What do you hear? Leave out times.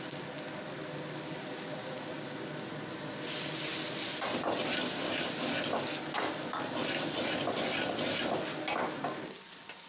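Brussels sprouts sizzling in a wok while a metal ladle stirs and scrapes them.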